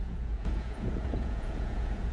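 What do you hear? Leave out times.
Steady low engine and road rumble inside the cab of a moving vehicle.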